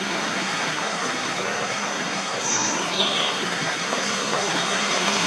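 Steady outdoor background hiss, with two short high chirps a little past halfway, the first one falling in pitch.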